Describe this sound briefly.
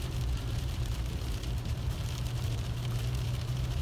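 Steady in-cabin driving noise in heavy rain: rain hitting the windshield and roof over a low engine hum and the hiss of tyres on a wet highway.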